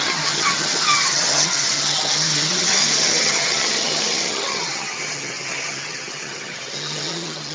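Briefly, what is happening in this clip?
Heavy truck's diesel engine running steadily under a haze of road and wind noise.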